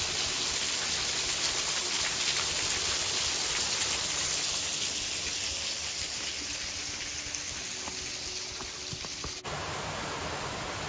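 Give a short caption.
Steady rushing and splashing of a small waterfall pouring off a rock ledge into a pool.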